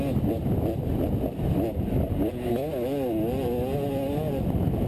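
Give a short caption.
Motocross bike engine ridden hard on a dirt track, heard from a camera mounted on the bike. The revs climb and drop again and again.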